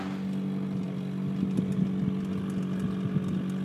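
An engine idling steadily with a constant, unchanging hum, with a few faint clicks over it.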